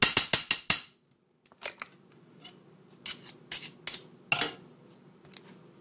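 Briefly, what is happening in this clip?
Slotted metal spatula scraping and clinking against a stainless steel frying pan while butter melts in it. The strokes come in scattered, separate bouts.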